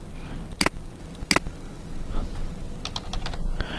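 Clicks from working a computer mouse and keyboard: two sharp clicks about a second in, half a second apart, then a quick run of about five faint taps around three seconds in.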